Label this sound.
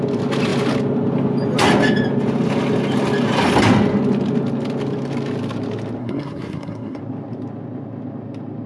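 vending machine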